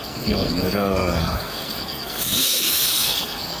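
A brief word from a man's voice, then a hiss lasting about a second, the loudest sound here, over faint high chirping in the background.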